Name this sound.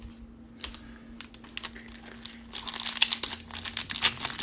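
foil wrapper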